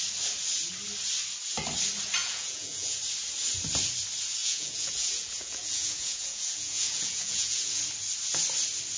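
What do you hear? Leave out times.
Kitchen sounds of a salad being dressed in a stainless steel mixing bowl: knocks and scrapes of a container and hand against the metal bowl over a steady hiss.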